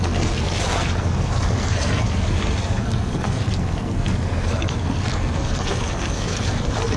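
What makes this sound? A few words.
boat motor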